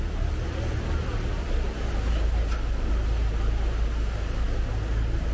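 Chao Phraya River passenger boat's engine running steadily: a constant low drone under a wash of steady noise.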